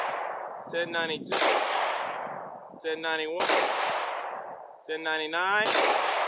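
Three 9 mm pistol shots from a Glock 19, about two seconds apart. Each rings out with a long fading echo.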